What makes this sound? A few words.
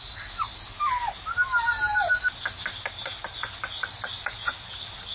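water trickle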